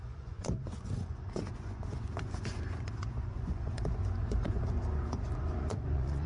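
Sharp clicks and knocks of a rubber all-weather floor mat being handled and pressed down onto its round plastic floor clip anchor, the loudest about half a second in and near the end, over a steady low rumble.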